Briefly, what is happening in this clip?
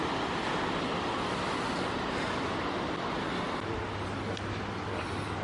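Steady rushing noise of wind and distant surf on a clifftop above the ocean.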